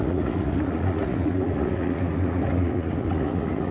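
Outboard engines of several GT-15 class racing powerboats running flat out on the lake, their overlapping buzz making one steady drone.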